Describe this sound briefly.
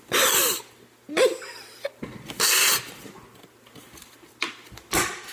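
A man's sharp hissing breaths and short strained vocal sounds.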